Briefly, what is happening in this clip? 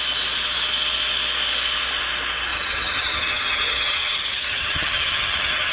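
Atlas HO-scale AEM-7 model electric locomotive with DCC sound running on the track.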